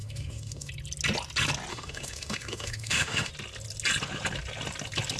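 Freshwater spigot opened over a drain, spitting water and air in irregular spurts as RV antifreeze is pushed through the line, over a low steady hum.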